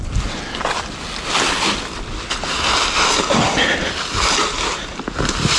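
Footsteps crunching through dry fallen leaves: an uneven run of crunches and rustles.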